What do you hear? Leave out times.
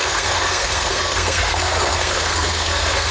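Mountain stream flowing steadily: an even, continuous rush and trickle of running water.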